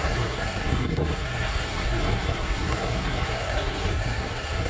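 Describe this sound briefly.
Motorised zipline rescue robot running along the steel cable.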